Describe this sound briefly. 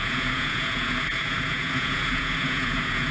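Ski-Doo MXZ 600 XRS snowmobile running at a steady speed: a constant engine and track drone that does not rise or fall.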